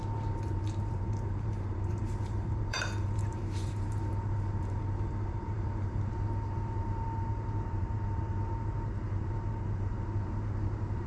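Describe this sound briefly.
A steady low hum with a thin high tone running over it, and faint clicks of metal utensils against a ceramic plate.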